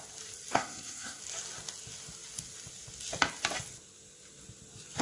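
Wooden spatula stirring and scraping a mashed potato and onion masala in a frying pan over a light sizzle, with about five sharp knocks of the spatula against the pan.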